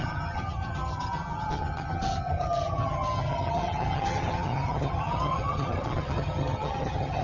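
Fire truck sirens wailing, rising and falling slowly every few seconds, with a second siren overlapping the first, over a heavy low rumble from the moving truck.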